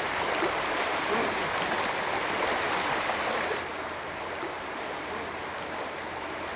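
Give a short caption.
A shallow, stony stream running, with spawning salmon splashing at the surface now and then.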